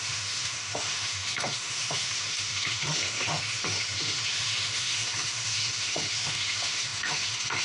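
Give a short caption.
Cut shallots sizzling in hot cooking oil in a non-stick wok, with scattered sharp pops of spitting oil.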